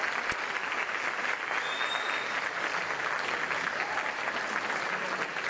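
Audience applauding: dense, steady hand clapping.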